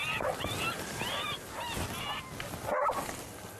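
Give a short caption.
Canine yips and whines: a quick run of three loud, dipping yelps.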